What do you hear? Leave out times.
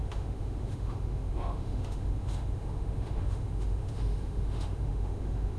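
Steady low hum of room tone with faint, irregular clicks and taps scattered through it.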